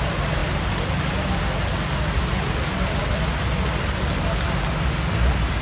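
Busy city square ambience: a steady rumble of traffic under the murmur of many people talking.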